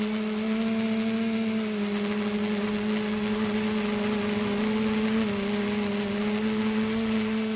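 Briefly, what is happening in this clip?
Electric multicopter's motors and propellers humming steadily, as heard by a camera on the craft itself. The pitch wavers slightly up and down with throttle changes.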